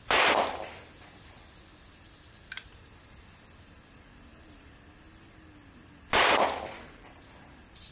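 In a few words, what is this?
revolver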